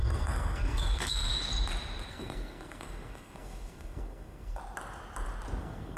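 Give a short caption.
Table tennis ball clicking off bats and table in scattered hits and bounces, some with a short high ring. A heavy low thud.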